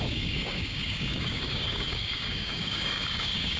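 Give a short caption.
Mountain bike rolling along a dirt singletrack: a steady rumble of tyres on the trail and rattling of the bike, with wind buffeting the microphone.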